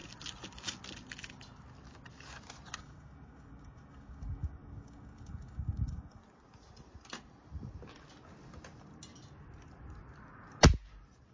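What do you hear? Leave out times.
Clicks and knocks of the rifle being handled and readied.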